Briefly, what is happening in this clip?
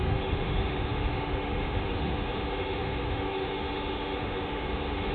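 A steady hum of several fixed tones over low rumbling noise, with nothing from the burrow itself.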